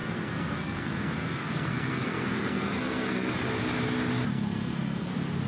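Steady outdoor road noise with a vehicle engine humming close by, strongest through the middle of the stretch. A few short high chirps are heard over it.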